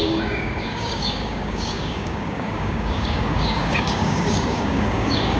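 Small birds chirping in short, scattered calls over steady background noise.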